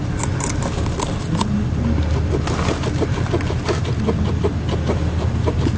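Guinea pig chewing a celery stalk close up: a quick, uneven run of small crunching clicks over a low steady hum.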